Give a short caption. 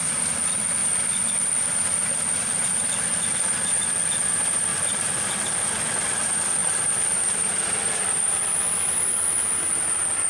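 Maxxi Bimo 102L rice combine harvester running under load while cutting and threshing rice: a steady engine drone with a dense mechanical rattle.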